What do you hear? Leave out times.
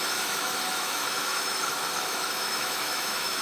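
Drain-cleaning machine running steadily, a loud even hiss with a thin high whine, working through a kitchen sink drain pipe clogged with grease.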